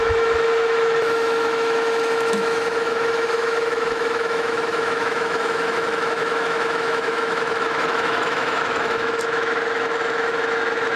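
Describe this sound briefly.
Metal lathe running at speed while turning a shaft down to diameter: a steady whine from the spindle drive with the hiss of the cut, easing slightly in level as it goes.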